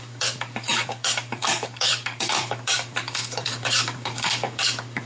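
Kitchen knife crushing garlic cloves on a wooden cutting board: a run of sharp knocks, about three a second.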